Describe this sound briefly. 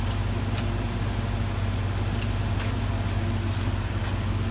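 Ford pickup truck's engine idling steadily, with scattered light clicks as the snowplow's electrical plugs are unplugged at the front of the truck.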